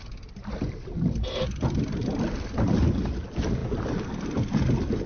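Wind buffeting the microphone, in gusts, over the noise of a small boat slow trolling at sea.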